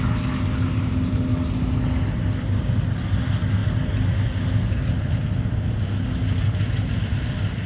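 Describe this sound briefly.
Steady hum of running machinery, with a few held low tones over a rushing haze and no change in speed.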